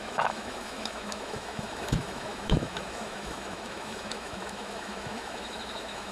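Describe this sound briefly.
Kitchen knife cutting through a sweet potato and knocking on a wooden cutting board.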